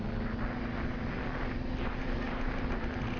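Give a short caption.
Twin electric motors and propellers of a TwinStar RC plane running steadily in flight, a constant hum that holds one pitch over a rush of noise.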